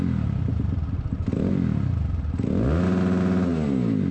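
Motorcycle engine being revved against the rev limiter of an aftermarket Nibbi Racing CDI: the note drops back to idle, gives a short blip, then shoots up and holds flat at the limit for about a second before falling back near the end.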